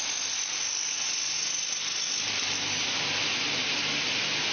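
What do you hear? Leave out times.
Saw-blade motors of a double-head mitre cutting saw running steadily, a loud even rushing machine noise.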